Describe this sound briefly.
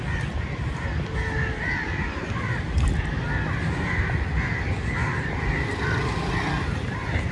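Birds calling in the trees, many short overlapping calls, over a steady low rumble.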